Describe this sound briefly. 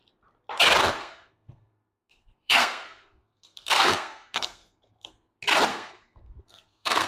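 Parcel packing.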